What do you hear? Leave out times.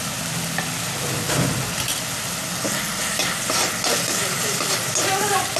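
Food sizzling as it fries in a metal wok, stirred and scraped with a slotted metal spatula.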